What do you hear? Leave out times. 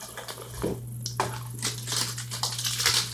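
Plastic snack wrappers crinkling and rustling, with scattered clicks and knocks, as snacks are handled and rummaged in a cardboard box.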